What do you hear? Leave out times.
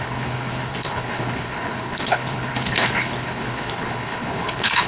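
Computer keyboard keystrokes and mouse clicks: a quick run of keys.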